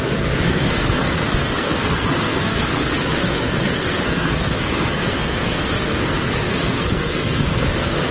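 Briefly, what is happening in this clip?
Rocky mountain stream rushing over boulders in small cascades close by: a steady, unbroken rush of water.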